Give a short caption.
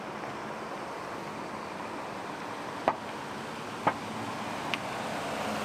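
Ford Raptor pickup rolling slowly closer at low speed: a steady low rush of engine and tyres that grows slightly louder.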